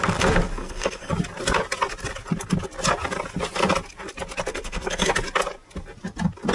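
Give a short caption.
Hand tools and gloved hands taking apart the plastic terminal box of an electric water pump motor.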